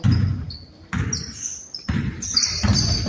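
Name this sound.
basketball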